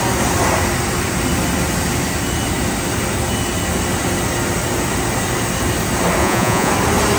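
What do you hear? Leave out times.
Steady machine-shop noise, a continuous rumble and hiss.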